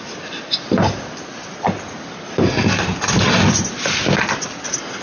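Balsa wood pieces knocked and set down on a workbench, three separate taps in the first half. Then, from about halfway, a run of rough rubbing strokes as a razor plane starts shaving the balsa fuselage.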